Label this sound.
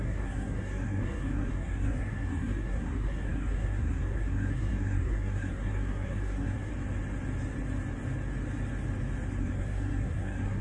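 frying oil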